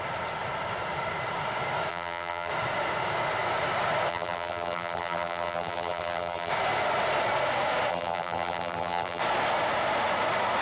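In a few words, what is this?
freight train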